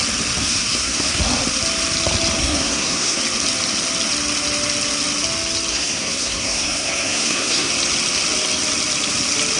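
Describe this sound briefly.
Water spraying onto a soapy gas grill and splashing and streaming off it, rinsing away the suds.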